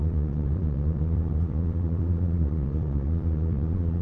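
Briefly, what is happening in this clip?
Steady low rumble of engines and airflow heard inside an Airbus A321 passenger cabin, with a faint steady hum above it.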